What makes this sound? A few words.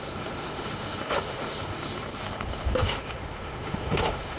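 hand tool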